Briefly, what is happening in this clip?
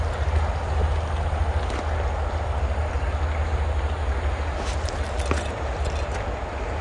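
Shallow river rushing over rocks, a steady splashing hiss, over a steady low rumble, with a few faint clicks.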